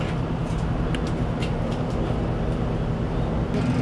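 Steady low engine rumble from vehicles running, with a few light clicks and knocks. Near the end the background changes abruptly to a different steady engine hum.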